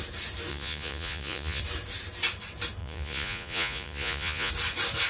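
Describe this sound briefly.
Hand wire brush scrubbing rust off a steel lawn mower deck in quick back-and-forth strokes, with a few short pauses.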